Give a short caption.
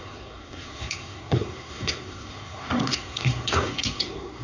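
Scattered small clicks and taps of hard plastic and metal parts being handled and pushed onto the tip of an electric eraser.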